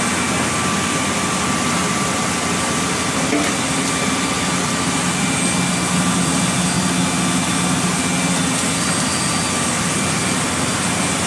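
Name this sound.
boat engine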